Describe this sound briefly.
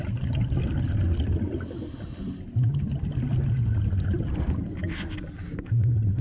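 Diver breathing underwater through a scuba regulator: a short inhale hiss.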